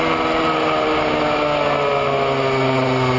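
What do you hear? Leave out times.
Minimoto's small two-stroke engine heard from on board at speed.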